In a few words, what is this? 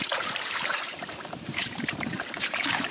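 water splashing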